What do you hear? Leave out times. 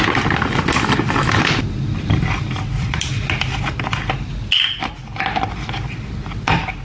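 A plastic bag of frozen mixed berries being handled and pulled open, crinkling in two long stretches.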